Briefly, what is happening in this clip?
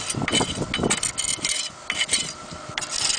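Irregular scraping and rubbing strokes of a hand tool working Flexim flexible bedding compound against the clay hip tiles, dressing it along the joints.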